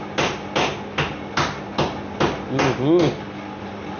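A steady run of about nine sharp knocks or blows, evenly spaced at roughly two and a half a second, stopping a little after three seconds in.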